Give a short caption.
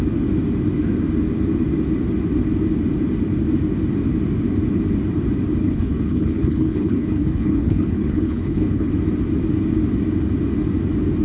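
Boeing 757-300 with Rolls-Royce RB211 engines on the ground, a steady low noise that neither rises nor falls, with a faint steady tone above it.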